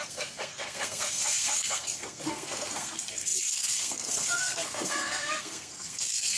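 Pigeons bathing in shallow water trays: splashing and wing flutters, loudest in a short burst about halfway through and again near the end. Short clucking calls from fowl come in near the start and about four and a half seconds in.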